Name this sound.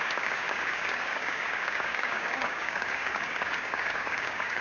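applause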